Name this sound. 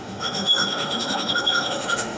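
file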